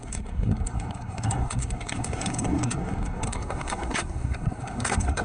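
Small metal tools and parts clinking and rattling during hand work in a stripped car's bare rear cargo area: irregular sharp clicks, the loudest about one and a half seconds in and again near the end.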